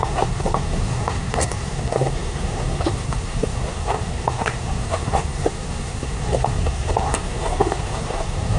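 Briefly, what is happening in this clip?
Close-miked chewing of a mouthful of fried rice.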